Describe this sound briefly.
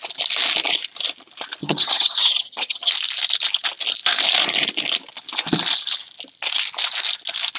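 Foil wrappers of trading-card packs being torn open and crinkled in the hands, in irregular bursts of rustling and crackling, with cards handled and stacked between them.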